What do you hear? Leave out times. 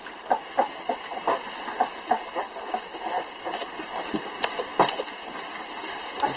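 Eleven-day-old Belgian Malinois puppies suckling at their mother.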